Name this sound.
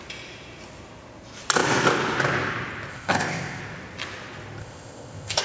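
roller shutter door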